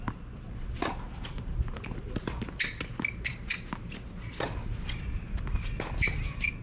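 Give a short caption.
Tennis rally on an outdoor hard court.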